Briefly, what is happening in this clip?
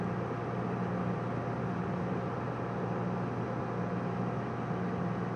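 Fire engine's diesel engine idling steadily, a heavy throbbing hum.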